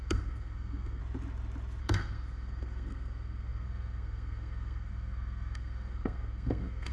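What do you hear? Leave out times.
A workshop power tool's motor running steadily, with a quick string of sharp knocks before it starts and a few single knocks while it runs.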